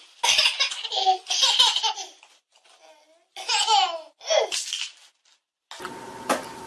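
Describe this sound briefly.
Toddler laughing in repeated high-pitched bursts of giggles with short breaks between them.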